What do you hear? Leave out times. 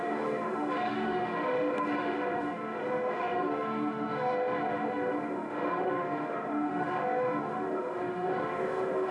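Several church bells ringing together, struck again and again, their tones overlapping in a continuous peal.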